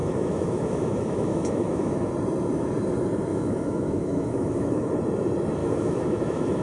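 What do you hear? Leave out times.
Propane burner of a homemade foundry furnace running with the gas turned all the way up: a steady, loud rush of flame, with a few faint clicks.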